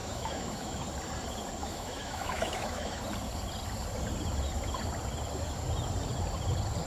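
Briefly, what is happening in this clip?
Water sloshing and splashing as a person wades knee-deep in a shallow river and reaches into it.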